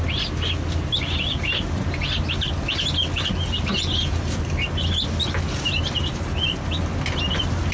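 A brood of baby chicks peeping continually, many short high peeps overlapping with hardly a pause, over a steady low hum.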